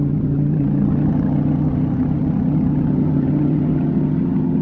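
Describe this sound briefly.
Honda CRF1000L Africa Twin's parallel-twin engine under way.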